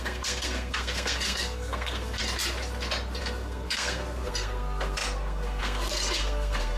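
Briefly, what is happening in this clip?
Small metal parts clinking and clattering as aluminium pieces, bolts and nuts are handled and fitted together by hand, in short irregular clinks.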